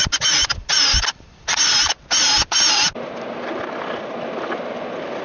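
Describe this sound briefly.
A handheld drill boring pin holes into a hardwood chair frame in about a dozen short, loud pulses of the trigger, each with a high whine, after a few light clicks and knocks of bar clamps being handled.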